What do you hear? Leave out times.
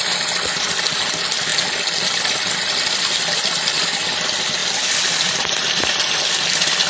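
Shallow forest stream trickling steadily through fallen leaves and around a log.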